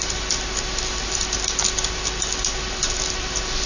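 Computer keyboard typing, faint: irregular key clicks at an uneven pace over a faint steady hum.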